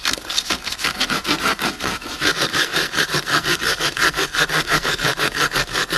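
Kershaw folding saw cutting through a dead fallen branch in rapid, even back-and-forth strokes, about five a second; the saw's teeth cut on the pull stroke.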